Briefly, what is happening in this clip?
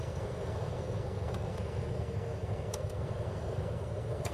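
Piper light aircraft's piston engine and propeller running steadily, heard inside the cockpit.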